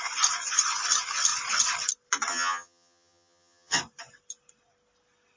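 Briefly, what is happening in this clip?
A spatula stirring and scraping through a thin mustard gravy in a frying pan, with scattered clicks and knocks against the pan.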